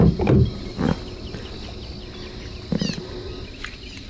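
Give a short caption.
Dull knocks on a fishing kayak as a small bass is handled aboard.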